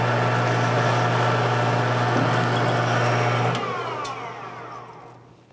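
Precision Matthews PM-1440GT metal lathe's spindle running steadily after drilling through a brass case. About four seconds in it is switched off, and its whine falls in pitch as the spindle coasts to a stop over about a second and a half.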